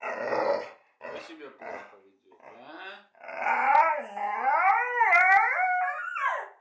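Pit bull grumbling in a few short bursts, then giving a long, wavering howl-like moan that rises and falls in pitch, about three seconds long from around three and a half seconds in. It is the dog's appeasing 'apology' to being scolded.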